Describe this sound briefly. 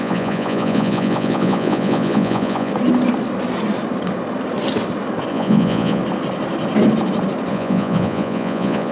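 Pencil scratching faintly on a paper card in quick, repeated strokes while shading a drawing.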